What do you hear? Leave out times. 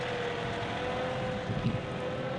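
John Deere 2038R compact tractor's three-cylinder diesel engine running under load while it works stumps.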